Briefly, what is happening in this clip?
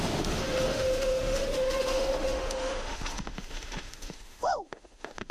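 Loud, steady wind buffeting and rumble from a mountain bike riding a downhill trail.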